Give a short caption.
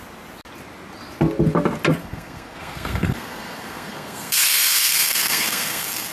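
Dried split peas poured from a ceramic pot onto a metal tray.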